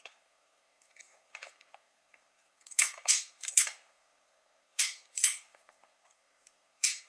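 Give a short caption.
Sharp plastic clicks from a miniature circuit breaker being handled.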